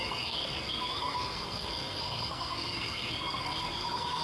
桃米里, Puli Township, Nantou County - Early morning
Bird sounds, Traffic Sound
Zoom H2n MS+XY